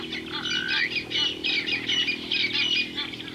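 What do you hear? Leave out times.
A chorus of many small birds chirping and calling at once, a dense, continuous stream of quick high notes.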